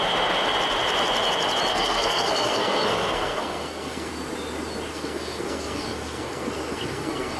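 A diesel train's running noise, with a steady high whine, fades away over the first three to four seconds. It leaves a quiet countryside background with a run of short high bird chirps a few seconds later.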